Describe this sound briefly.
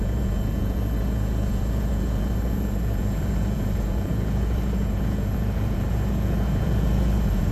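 Helicopter running steadily, heard from on board, with a rapid low rotor beat under a steady engine hum.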